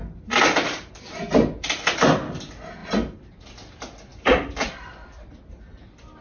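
A series of irregular knocks and bangs, about eight in all, some coming in quick pairs, the loudest about two seconds in.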